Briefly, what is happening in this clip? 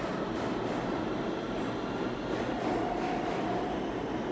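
R160 subway train pulling out of the station past the platform: a steady, loud rumble of steel wheels on rail, with a whine in several tones that glides up and later down, and a few sharp clicks from the wheels crossing rail joints.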